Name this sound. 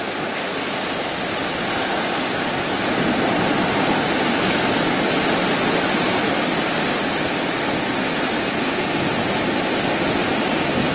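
ocean waves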